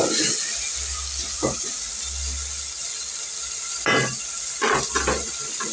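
Diced onion, tomato, carrot and green pepper frying in oil in a metal sufuria, with a steady sizzle, stirred with a wooden spoon that scrapes the pot. A few sharp knocks of the spoon on the pot come a little past halfway, the first the loudest.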